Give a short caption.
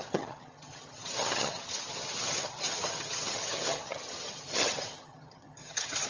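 Thin plastic carrier bag rustling and crinkling in irregular bursts as it is handled and things are pulled out of it, along with some paper rustling.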